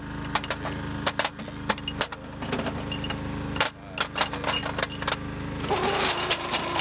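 Brass 20 mm cannon rounds clinking and clicking as they are handled and set into an ammunition loader's feed tray, over a steady machine hum. About five and a half seconds in, it turns into a denser mechanical rattle.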